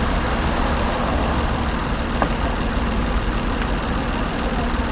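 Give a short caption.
A car engine idling steadily, heard close up with the bonnet open.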